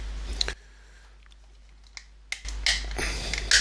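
Plastic ear-cup cover of JBL Live 650 headphones being pressed and snapped into place: a few short sharp clicks, one about half a second in and several in the last second and a half, the loudest near the end.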